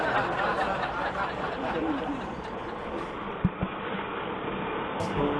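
Steady wind and running noise of a Yamaha SZ motorcycle on the move, with two short thumps about three and a half seconds in.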